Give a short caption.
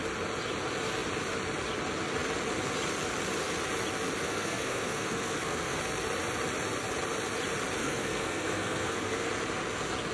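Handheld propane torch burning with a steady, even hiss as it heats a new steel bolt until it is very hot, ready to be blackened in oil.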